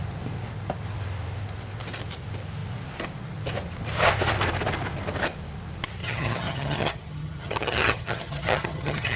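A flat metal bar scraped across the top of a sand-filled moulding flask, striking off the excess moulding sand in several strokes over the second half, over a low steady hum.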